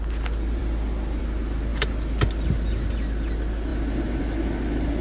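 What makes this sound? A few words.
car engine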